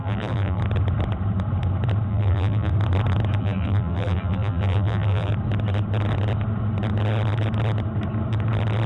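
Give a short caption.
Mountain bike riding over a dirt trail, heard through a handlebar-mounted action camera: a loud, steady rumble of wind and vibration with constant small knocks and rattles from the bumps.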